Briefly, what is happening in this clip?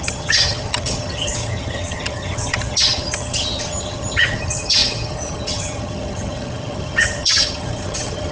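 American robin and northern mockingbird giving alarm calls.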